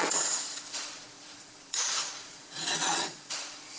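A hand file scraping on the steel drill-chuck arbour held in the lathe chuck, in a file test of how hard the steel is. A stroke ends about half a second in, then comes a sharp tap about two seconds in and a softer scrape near three seconds.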